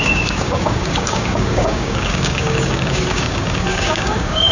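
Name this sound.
chicken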